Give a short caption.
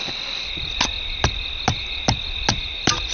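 A steady high-pitched night chorus of calling creatures.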